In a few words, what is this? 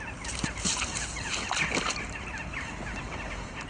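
splashing water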